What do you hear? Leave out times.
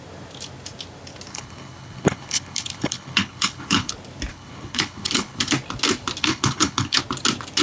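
Small Phillips screwdriver turning out the screws that hold a laptop's cooling fan: light, quick clicks and ticks of the bit on the screw.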